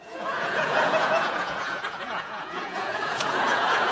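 Studio audience laughing, swelling up about half a second in and holding strong.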